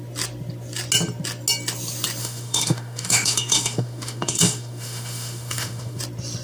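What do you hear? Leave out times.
Metal spoon clinking against a bowl while scooping cucumber salad: a handful of sharp, separate clinks spaced irregularly.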